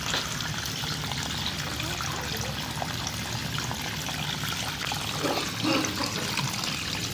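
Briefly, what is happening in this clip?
Water trickling and pouring steadily into a koi pond.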